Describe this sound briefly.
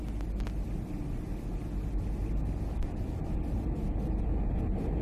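Approaching freight train hauling container wagons: a low rumble that grows steadily louder as it nears.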